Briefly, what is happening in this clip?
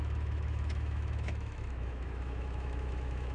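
CAT 3406B six-cylinder diesel idling steadily, freshly fitted with a new exhaust manifold and running with no leaks.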